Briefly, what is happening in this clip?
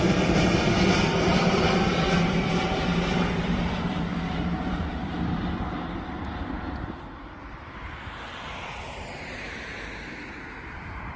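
Jet airliner climbing away after takeoff.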